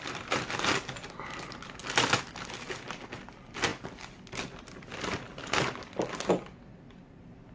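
Clear plastic packaging bag crinkling and rustling as it is cut and pulled open with a pocket knife, on and off, stopping about six and a half seconds in.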